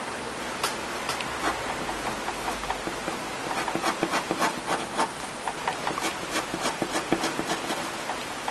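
Black pen scratching across drawing paper in short strokes. There are a few strokes at first, then a quick run of several a second from about three and a half seconds in until shortly before the end.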